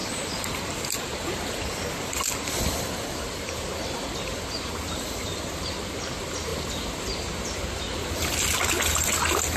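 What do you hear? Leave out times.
Creek water trickling steadily.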